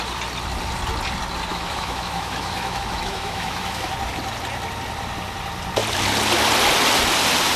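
An engine idling steadily. About six seconds in, the sound switches to water gushing and streaming off a boat trailer as the tow vehicle pulls it out of the water, its engine running with a slightly rising pitch.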